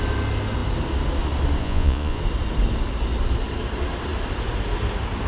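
Wind buffeting the camera's microphone: a low, uneven rumble that rises and falls.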